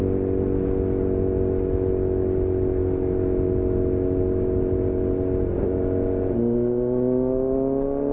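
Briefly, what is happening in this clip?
Kawasaki Z900's inline-four engine through a full-system Arrow exhaust, heard from on the bike while riding.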